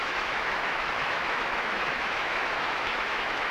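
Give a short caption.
Audience applauding, a dense steady clapping that goes on without a break.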